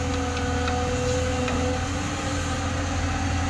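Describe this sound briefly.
Diesel excavator engine running at a steady speed, an even low hum with a constant higher whine over it and a few faint ticks.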